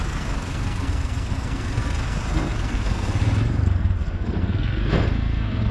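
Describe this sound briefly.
Street traffic running past.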